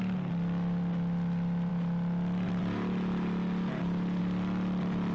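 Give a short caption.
Modified pulling garden tractor's engine held at full throttle, hauling the weight sled down the track, growing louder as it comes closer.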